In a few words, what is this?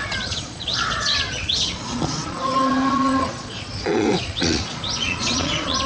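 cattle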